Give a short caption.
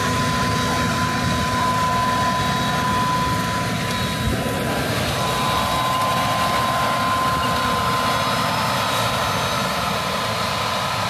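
Versatile DT620 track tractor's engine running steadily under load as it pulls a planter.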